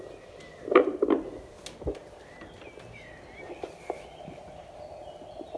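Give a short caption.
Handheld vascular Doppler probe being placed on the foot.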